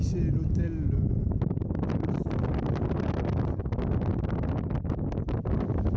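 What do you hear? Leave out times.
Wind buffeting a phone's microphone outdoors: a loud, steady low rumble that never lets up.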